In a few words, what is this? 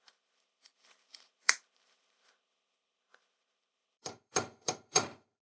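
hammer and punch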